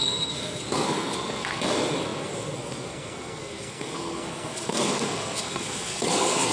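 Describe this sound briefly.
Tennis rally: a ball struck by rackets and bouncing on the hard court, a few sharp pops that echo in a large indoor hall.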